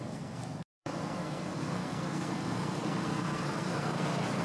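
Steady outdoor background noise with a low rumble, broken by a brief total dropout about a second in and growing a little louder toward the end.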